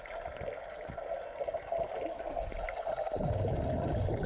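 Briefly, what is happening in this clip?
Water sloshing and splashing close to the microphone, with voices in the background.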